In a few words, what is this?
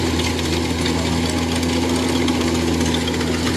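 combine harvester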